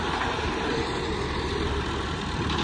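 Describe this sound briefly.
JCB 3CX backhoe loader's diesel engine running, with scattered clanks and knocks from the machine at work.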